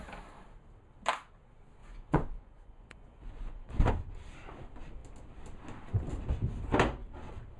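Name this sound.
power tool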